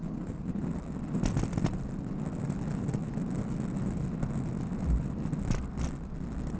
E Congress St, Detroit, MI, USA - USA Luggage Bag Drag 1
Recorded as part of the 'Put The Needle On The Record' project by Laurence Colbert in 2019.
Michigan, United States, 16 September 2019